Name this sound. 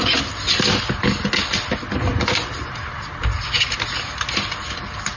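trading cards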